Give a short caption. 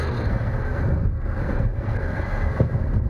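Car driving along a winding road, heard from inside the cabin: a steady low rumble of engine and tyres with a faint steady hum.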